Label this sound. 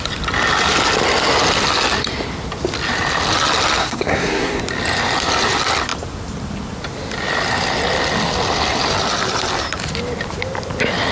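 fishing reel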